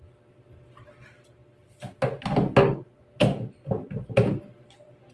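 Several irregular hard plastic knocks and clunks, starting about one and a half seconds in, as a water purifier's plastic filter housing and its plastic housing wrench are handled and fitted together.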